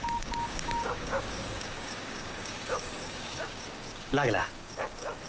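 Mobile phone keypad beeping as a number is dialled: a quick run of short, even beeps lasting about a second and a half. Crickets chirp steadily throughout, and a short spoken word comes near the end.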